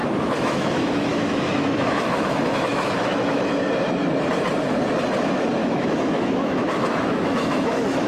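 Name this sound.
freight train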